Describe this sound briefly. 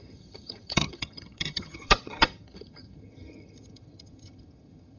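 A person eating close to the microphone: quiet chewing.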